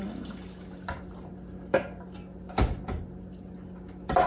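A few sharp clicks and knocks of a container and kitchen utensils against a pot, spaced about a second apart, the last one near the end the loudest. It is the sound of the last liquid being tapped and scraped out of a container. A steady low hum runs underneath.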